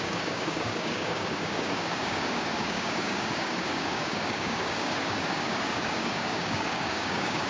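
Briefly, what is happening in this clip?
Stream water rushing in a steady, unbroken wash.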